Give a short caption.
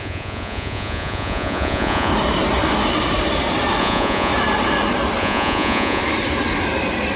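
Queensland Rail electric multiple-unit trains.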